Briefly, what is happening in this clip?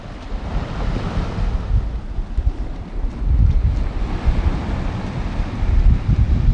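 Sea surf breaking and washing against the rocky shore, rising and falling in irregular surges. Wind rumbles on the microphone throughout.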